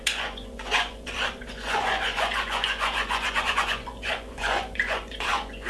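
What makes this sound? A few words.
spoon and strainer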